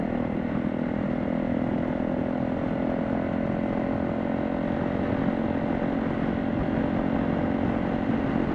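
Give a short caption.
Honda CRF250L's single-cylinder engine running at a steady cruise on a gravel road.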